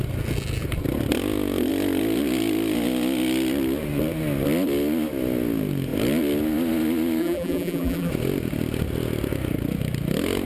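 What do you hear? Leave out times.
Motocross dirt bike engine revving hard through a lap.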